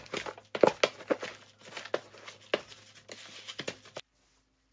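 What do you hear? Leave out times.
Wooden spoon stirring damp wood-pellet sawdust substrate in a plastic bucket.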